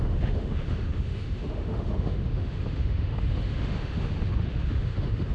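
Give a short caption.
Wind buffeting the microphone: a steady low rumble with no distinct tones.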